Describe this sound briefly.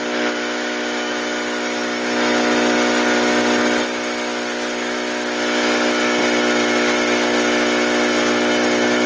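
Motorboat engine running steadily.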